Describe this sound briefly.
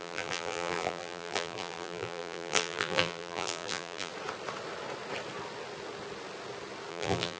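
Washi tape being handled on a paper planner page: peeled from the roll, torn and pressed down by hand, heard as scattered small crackles and taps at an uneven pace.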